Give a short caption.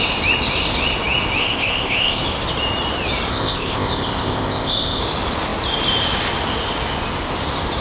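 Several small songbirds singing.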